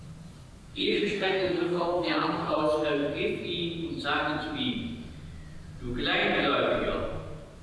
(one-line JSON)
{"title": "michelau, church, mass", "date": "2011-08-10 16:06:00", "description": "Inside the church foyer during the sunday morning mass. The Vater unser Prayer.\nMichelau, Kirche, Messe\nIm Kirchenvorraum während der Sonntagsmesse. Das Vater-Unser-Gebet.\nMichelau, église, messe\nA l’intérieur du foyer de l’église durant l’office le dimanche matin. Le Notre-Père.", "latitude": "49.90", "longitude": "6.09", "altitude": "225", "timezone": "Europe/Luxembourg"}